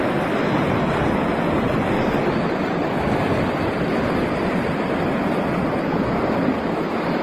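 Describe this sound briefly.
Rushing whitewater of a river rapid around a kayak, with wind buffeting the microphone.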